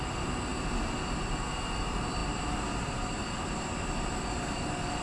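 Steady drone of a ship's running machinery heard below deck: an even low rumble with a few faint steady whining tones above it.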